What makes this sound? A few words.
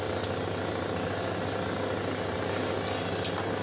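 frying oil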